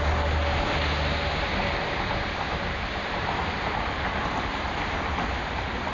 A100, Innsbrucker Platz
10.09.2008 16:05
on bridge over autobahn A100, rush hour, very violent noise